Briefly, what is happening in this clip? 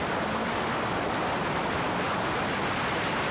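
Heavy wind noise on the microphone: a steady rushing hiss that masks nearly everything.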